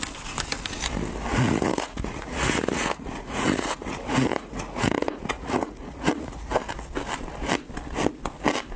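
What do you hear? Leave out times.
Close-miked crunching and chewing of mouthfuls of frozen shaved ice, mixed with a metal spoon scooping and scraping through the ice in the bowl; a steady stream of quick crackles and crunches.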